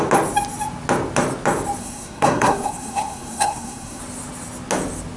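A pen writing on an interactive display's screen: irregular taps and short scratchy strokes with a few faint squeaks, pausing near three and a half seconds in before one last tap.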